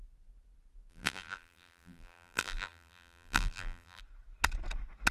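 Shotguns firing at passing doves: about six sharp shots spread over several seconds, two of them close together near the middle.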